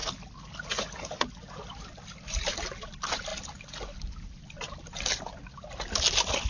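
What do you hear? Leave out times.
Sea water sloshing and splashing against the hull of a small fishing boat in irregular surges, with a low rumble underneath.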